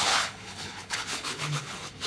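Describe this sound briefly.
Scouring pad scrubbing a plastic bowl, quick back-and-forth strokes in several bursts.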